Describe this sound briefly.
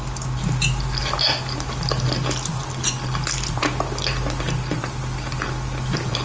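Close-miked wet chewing and slurping of spaghetti in tomato sauce, with many small sticky mouth clicks and smacks. A steady low hum runs underneath.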